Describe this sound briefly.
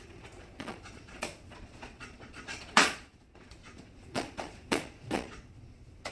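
Plastic cover panels of an HP laser printer being worked off and on by hand: a string of plastic clicks and knocks as tabs snap and panels bump, with short stretches of plastic rubbing.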